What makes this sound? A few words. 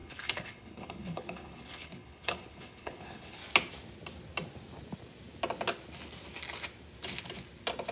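baking tray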